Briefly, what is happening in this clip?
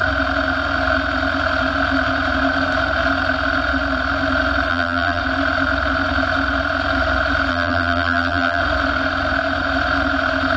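Sport motorcycle engine idling steadily, heard close up from a camera mounted on the bike, with no revving.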